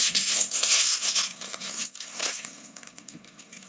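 Foil trading-card pack wrappers crinkling as they are handled and opened, loudest in the first two seconds and dying away to faint rustles after about three seconds.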